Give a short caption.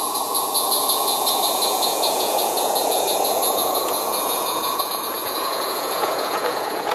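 Live-steam garden-railway model of the Rügen narrow-gauge locomotive 99 4633 (Herrmann kit) running past with its coaches: quick steam exhaust beats and wheels rattling over the rails.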